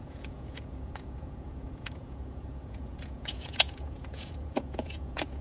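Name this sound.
phone handling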